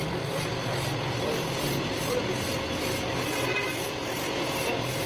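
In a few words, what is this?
metalworking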